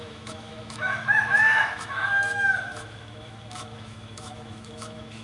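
Cleaver knocking through red chillies onto a wooden chopping board, about two chops a second. A rooster crows once, loudly, about a second in, for nearly two seconds.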